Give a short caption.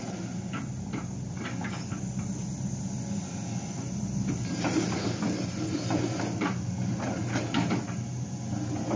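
Hitachi ZX120 crawler excavator travelling on its steel tracks: the diesel engine runs steadily under irregular clanks from the track links.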